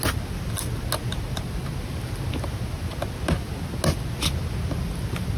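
A few small, sharp clicks of tweezers on the tiny snap-on antenna cable connectors of a MacBook Pro's Wi-Fi card as they are pressed onto their sockets. The loudest click comes about three and a half seconds in.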